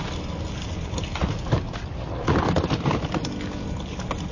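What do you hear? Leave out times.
Plastic wheels of a pulled cooler rolling along a concrete sidewalk.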